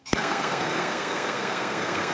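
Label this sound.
sound effect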